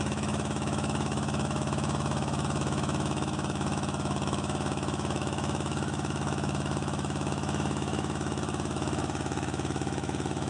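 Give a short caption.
15 hp Mitsubishi Satoh compact tractor's engine running steadily, driving a homemade leaf blower off its PTO at the 1000 rpm speed. The engine and blower keep an even, unchanging note.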